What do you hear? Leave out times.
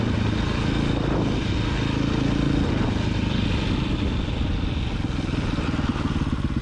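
A 450cc dirt bike's engine running while the bike is ridden. Its pitch dips and climbs again several times as the rider works the throttle and gears.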